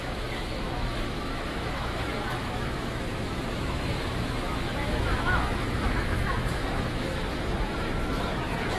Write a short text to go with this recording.
walking in Small alley, Air conditioning, sound, Traffic Sound, Very hot weather